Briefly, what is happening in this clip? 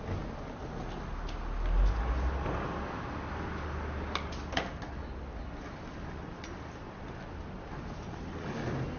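Outdoor city-street background noise.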